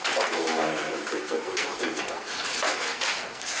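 Low, indistinct talk in a small room, punctuated by several sharp clicks.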